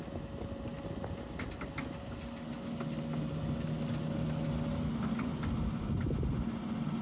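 Diesel engine of a Case CX130C tracked excavator running steadily, its note growing stronger and more even about three seconds in.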